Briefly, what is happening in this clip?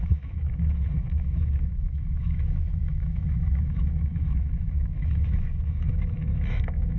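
Steady low rumble of wind buffeting and road vibration on the microphone of a camera riding along on a bicycle over a paved path.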